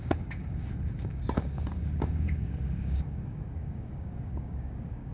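Tennis ball struck by rackets and bouncing on a hard court in a rally opening with a serve: a sharp hit about a third of a second in, then further hits and bounces spaced a second or so apart, with footsteps.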